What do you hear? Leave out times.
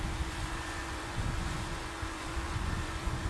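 Wind buffeting the microphone in gusts, over a steady drone from an Airbus A319-112's CFM56 jet engines on final approach.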